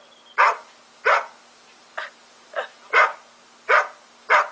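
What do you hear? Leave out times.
A dog barking.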